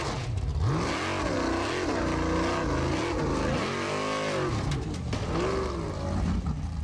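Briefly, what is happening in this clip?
Formula Offroad hill-climb buggy's engine revving hard at full throttle.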